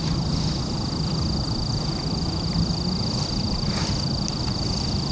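A steady, high-pitched trill from a calling animal, unbroken throughout, over a low outdoor rumble of wind and water, with a few faint clicks.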